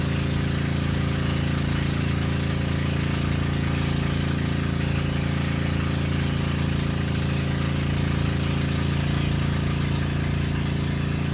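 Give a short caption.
Engine of a bangka outrigger boat running steadily under way, a loud, even drone, with a hiss of wind and water over it.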